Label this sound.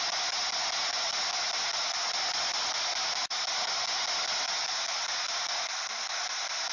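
spirit box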